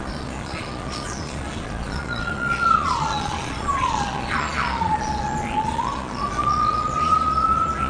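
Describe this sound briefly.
A siren wailing.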